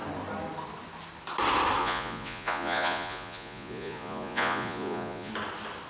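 Table tennis rally: the ball cracks off paddles and bounces on the table, about five sharp hits roughly a second apart, the loudest about one and a half seconds in. Each hit echoes briefly in the hall.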